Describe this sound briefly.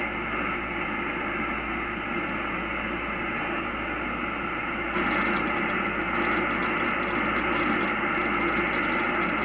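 Shortwave static and hiss from an Icom IC-746Pro transceiver's speaker as it is tuned across the 40-metre band in lower sideband, with a couple of brief whistles from carriers and a few dips as the dial moves. No stations come through: band conditions are really bad.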